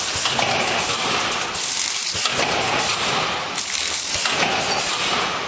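Vertical form-fill-seal bag packaging machine running, a loud, steady, dense rushing noise without a clear rhythm.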